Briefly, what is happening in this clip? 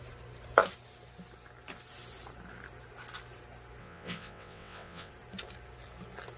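Puppy rooting at a striped fabric nose-work roll toy on a wooden floor: scattered light clicks, scrapes and rustles as it noses and shoves the toy.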